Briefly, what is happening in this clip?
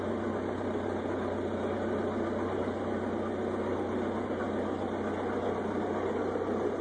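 Hanson cable shovel's McCormick-Deering engine running steadily under load as the shovel is worked through a dig.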